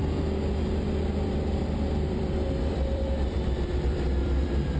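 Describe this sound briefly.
A 1989 BMW 325i's original M20B25 straight-six running hard on track through a Spec E30 exhaust with aftermarket muffler, heard from inside the gutted cabin. The engine note repeatedly climbs in pitch and drops back as it works through the gears, over steady road noise.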